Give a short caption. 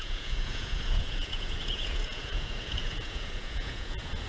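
Wind buffeting the microphone over the steady wash of surf breaking on rocks, with uneven low gusts throughout.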